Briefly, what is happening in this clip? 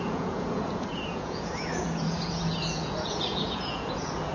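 Wild birds singing, with many short chirps and calls scattered throughout, over a low buzzing hum that comes and goes.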